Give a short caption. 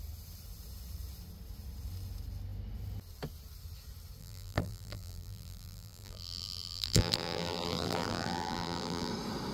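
Handheld gas torch.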